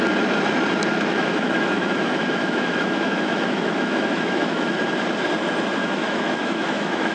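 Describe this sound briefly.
Cabin noise of a Boeing 737-800 landing on a wet runway: the steady rumble of its CFM56 engines, wheels and airflow.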